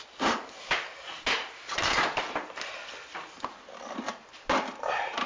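A chimney inspection camera and its cable scraping and knocking against clay flue tile as it is lowered down the flue: a series of irregular scrapes and knocks.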